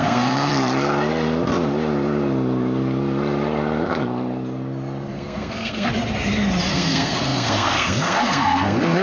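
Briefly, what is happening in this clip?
Rally cars driven flat out on a stage, one after another, engines revving hard. The pitch climbs and drops sharply many times as the drivers shift up and down through the gears.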